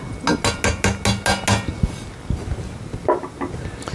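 Light taps of a soft hammer on a trumpet's brass valve casing: a quick run of about eight taps, then a softer knock near the end. The tapping is meant to loosen calcium deposits or rust that hold a stuck valve cap.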